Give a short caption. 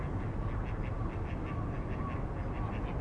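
Ducks calling.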